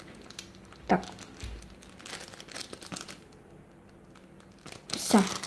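Small plastic packet of water beads crinkling in the hands in short, scattered crackles as the beads are shaken out of it.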